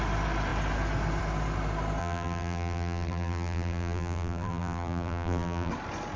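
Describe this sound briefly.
Massey Ferguson 385 tractor's diesel engine running steadily under load as it drags a scraper blade through loose earth.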